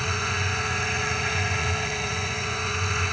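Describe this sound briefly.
Tormach PCNC 1100 CNC mill roughing an aluminum plate with a half-inch three-flute end mill under flood coolant. The spindle and cutter run steadily through the cut, a constant whine over cutting and coolant noise.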